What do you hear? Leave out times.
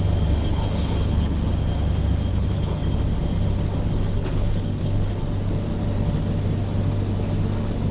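Steady low hum and rumble of an MTR Tseung Kwan O Line train car standing at a station platform with its doors shut.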